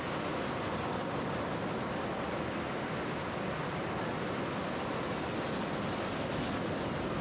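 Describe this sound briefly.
Ocean surf breaking and washing up the shore, a steady rushing hiss with no distinct crashes.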